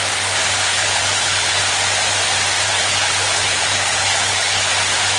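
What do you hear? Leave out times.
Acer Predator Helios 16 gaming laptop's cooling fans spinning hard in auto mode under heavy GPU load: a steady, even rush of air with a low hum beneath it.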